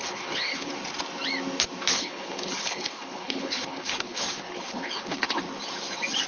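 Kitchen knife blade slicing through a hand-held sheet of paper, with paper rustling and crinkling and sharp crackles as the edge cuts: a paper-slicing test of the edge's sharpness after stropping on leather.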